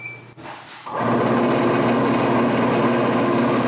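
Lyson Mini Line uncapper's motor and frame drive starting up about a second in and then running steadily with an even mechanical hum, moving an empty frame through the uncapper to check its clearance. Just before it, a click and a short high beep.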